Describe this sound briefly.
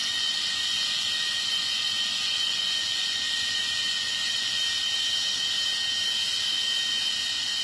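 MiG-23BN's Tumansky R-29B-300 turbojet running on a ground engine test.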